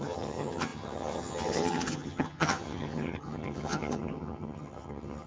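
Plastic bin of a small-parts organizer rack scraping and rattling in its plastic slot as it is worked back and forth, with a few sharp clacks; the bin sticks and does not come out easily.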